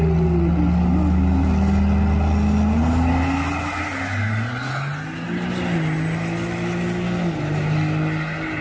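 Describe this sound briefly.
Diesel pickup trucks accelerating hard down a drag strip.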